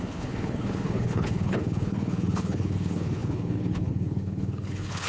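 A nearby engine running steadily, swelling a little about one and a half seconds in and easing off, with a few light clicks and a short scraping rustle near the end.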